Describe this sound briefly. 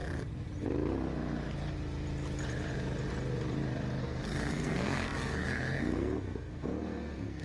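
Sport quad (ATV) engine revving up and down as it is ridden off-road, heard from the rider's seat with the machine's rattle and clatter over rough ground.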